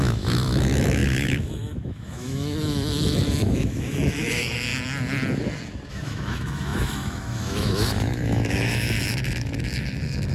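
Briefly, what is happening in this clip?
A pack of off-road dirt bikes accelerating hard from a mass start, engines revving and rising in pitch again and again.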